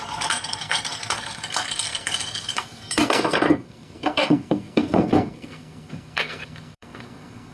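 Metal clicking and clinking as the restrictor plate's threaded rod is turned and the galvanized pipe fittings of a propane forge burner are handled, then a loud clatter about three seconds in and a few knocks as the metal parts are set down on the bench.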